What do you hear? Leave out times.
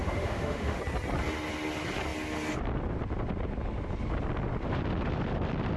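Motorboat engine running at speed, with wind on the microphone.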